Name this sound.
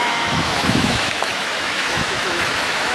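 sheep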